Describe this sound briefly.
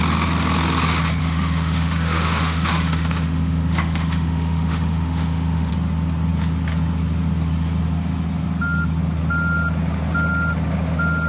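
John Deere 50G compact excavator's diesel engine running steadily under load.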